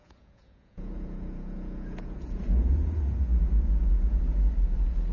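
Car driving, heard from inside the cabin: engine and road noise starting abruptly about a second in, with a heavy low rumble that grows much louder about two and a half seconds in.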